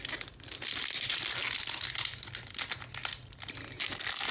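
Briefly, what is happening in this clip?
A trading-card booster pack's wrapper being torn open and crinkled by hand, in two bouts of crackling.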